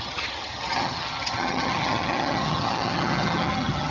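A heavy truck's engine running amid a loud rushing noise, which grows louder about two seconds in.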